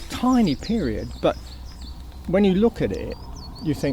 Talk to Dartmoor Park Ranger 8.42am
Devon, UK, 23 March 2011